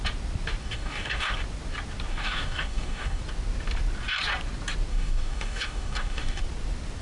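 Light clicks, taps and short scrapes from an EVGA SuperNOVA 850 GS power supply being handled and set into the bottom of a PC case while its cables are moved. The two loudest are brief scrapes about one and four seconds in.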